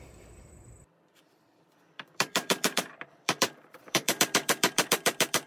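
Hammer tapping rapidly through a wooden block on the end of a hydraulic steering cylinder held in a vise, about seven sharp taps a second with one short pause, to drive the reassembled part home.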